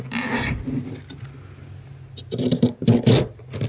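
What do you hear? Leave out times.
Thick, powdery freezer frost being scraped and dug loose with a thin stick, in irregular rasping strokes broken by short pauses.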